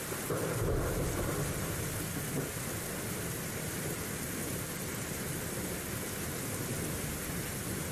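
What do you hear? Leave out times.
Heavy rain falling steadily.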